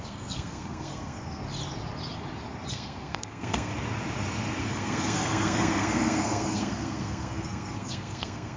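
Street traffic: a steady low rumble, with a car passing that grows louder from about three and a half seconds in and fades near the end. A few short bird chirps sound over it.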